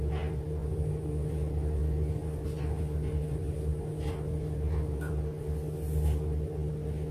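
A steady low hum runs throughout, with a few faint, soft brushing pats from a powder puff being dabbed on the face.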